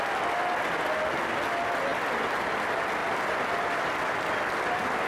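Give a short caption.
Large stadium crowd applauding steadily, a dense, unbroken clapping noise.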